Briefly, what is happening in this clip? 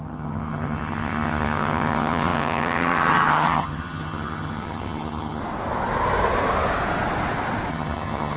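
Mazda 6 sedan driving past.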